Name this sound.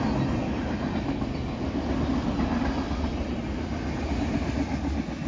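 freight train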